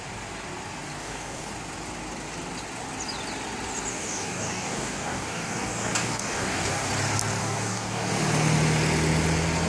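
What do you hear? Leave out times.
Street traffic hum.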